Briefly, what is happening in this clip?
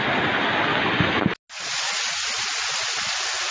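Floodwater rushing across a road, a loud steady rushing noise.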